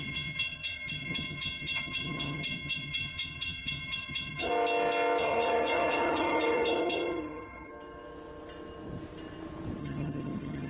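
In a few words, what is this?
train horn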